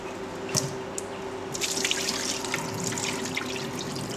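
Rinse water poured from a rice cooker's inner pot into a stainless steel sink while the washed rice is drained. A few drips come first, then the pour picks up about two seconds in, splashing and trickling.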